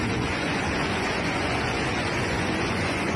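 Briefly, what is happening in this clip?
Hailstorm: heavy rain mixed with small hailstones pouring down, a dense, steady hiss.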